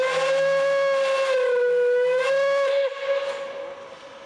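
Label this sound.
steam whistle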